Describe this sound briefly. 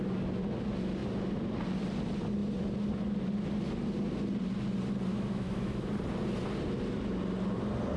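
A jet boat's twin V8 engines running steadily under way, loud and even.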